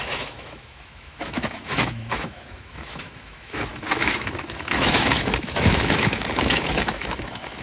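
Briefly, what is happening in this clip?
Woven plastic feed bag rustling and crinkling as a plastic tub scoops through dry sweet feed and cracked corn, the grain rattling and pouring, in three long bursts with short pauses between.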